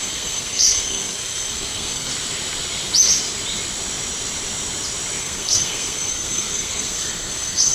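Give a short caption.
Outdoor ambience: a steady high insect drone.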